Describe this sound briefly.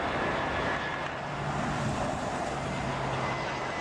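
Airliner's engines running loudly as it passes, a steady roar with a faint high whine that slowly drops in pitch.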